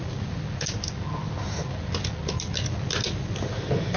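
Plastic keys of a Joinus scientific calculator pressed in a quick series of light clicks, about ten presses: a pair about a second in, the rest bunched in the last two seconds.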